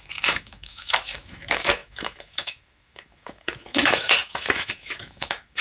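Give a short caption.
Crinkling and rustling of Canadian polymer banknotes and a cash envelope being handled as bills are folded and slid into the envelope. The sound comes in irregular small crackles.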